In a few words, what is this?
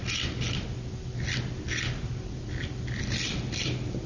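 straight razor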